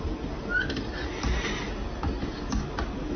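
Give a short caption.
Abrasive on a KME guided knife sharpener drawn in repeated strokes along the edge of a CPM 20CV steel blade: quiet rubbing with light clicks and an occasional short squeak.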